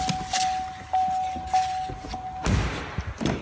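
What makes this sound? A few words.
car door chime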